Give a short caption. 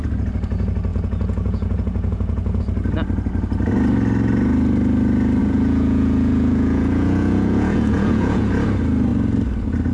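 CFMoto CForce 1000 ATV's V-twin engine running under way, the revs rising and falling over and over as the throttle is worked.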